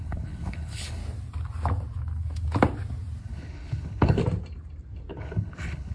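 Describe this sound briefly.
Handling sounds of luggage and shoes.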